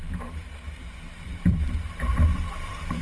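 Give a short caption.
Whitewater rushing and splashing around an oar-rowed whitewater raft running a shallow rapid, with a heavy low rumble on the microphone that swells and fades, and frequent short sharp splashes and knocks.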